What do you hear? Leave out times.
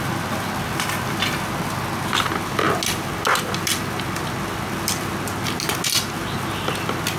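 Scattered light clicks and knocks of fishing rods being handled and set down, over steady room noise.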